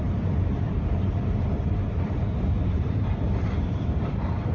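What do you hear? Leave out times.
Moving escalator running with a steady low rumble.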